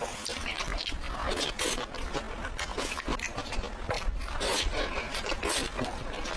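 Close-up chewing and mouth sounds of a person eating grilled, spice-coated meat skewers, picked up by a lapel microphone: a run of irregular wet clicks and smacks.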